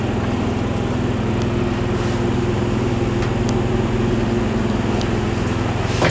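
Steady low mechanical hum made of several held pitches, with a few faint clicks and a soft knock about five and a half seconds in.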